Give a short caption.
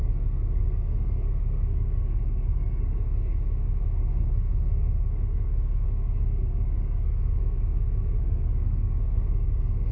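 Double-decker bus engine idling steadily while the bus stands still, heard from inside the upper deck as an even low hum.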